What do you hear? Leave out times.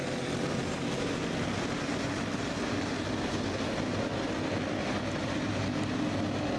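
A pack of clone-engine dirt-track racing karts running laps together. Their small single-cylinder four-stroke engines make a steady, continuous drone that rises and falls as the pack circles the oval.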